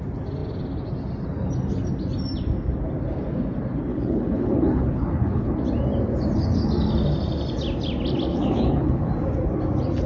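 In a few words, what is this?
bird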